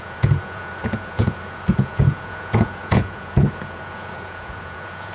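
Computer keyboard keys struck about a dozen times in an uneven run of sharp knocks, typing a short password, over a faint steady electrical hum.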